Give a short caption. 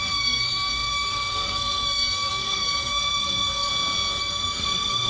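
Electric lift mechanism of a truck camper's pop-up roof running as it raises the roof: a steady, even high whine.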